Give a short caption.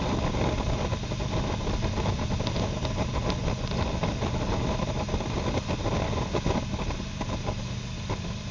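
Honda Gold Wing motorcycle cruising at steady highway speed: a continuous engine hum under wind and road noise.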